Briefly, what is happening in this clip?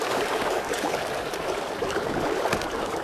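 Stream water splashing and gurgling around a bass held by the lip in the current at a kayak's side, swelling and easing as it moves.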